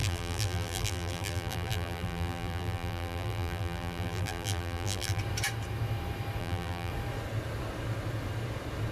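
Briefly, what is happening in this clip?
Boeing 737 MAX electric stabilizer trim running.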